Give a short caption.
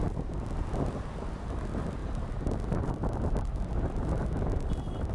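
Car driving at speed, with wind buffeting the microphone in irregular gusts over a steady low road and engine rumble.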